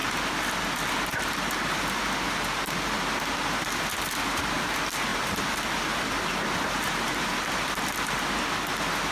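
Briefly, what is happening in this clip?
A plastic zip-lock bag of meat being handled, with faint crinkles and taps over a steady background hiss.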